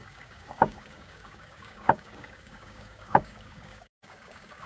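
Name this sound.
cleaver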